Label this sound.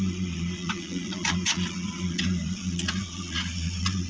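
metal bracket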